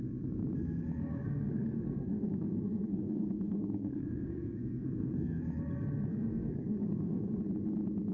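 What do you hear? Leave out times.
Experimental tape-loop sound-poetry piece of whistles and voice in a reverberation chamber, layered on a repeating loop. A dense, low rumbling wash runs throughout.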